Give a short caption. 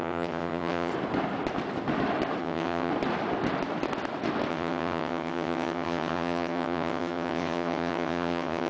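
Fireworks display.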